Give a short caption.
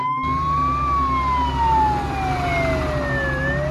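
Fire truck siren in wail mode.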